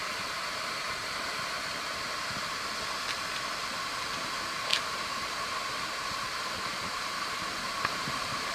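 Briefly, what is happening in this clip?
Steady rush of a wide waterfall pouring over a rock face into a pool.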